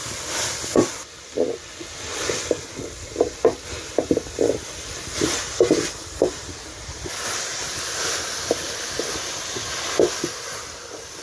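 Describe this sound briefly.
Wooden spatula stirring shredded cabbage in an aluminium pot, with frequent irregular knocks and scrapes against the metal over a sizzling hiss.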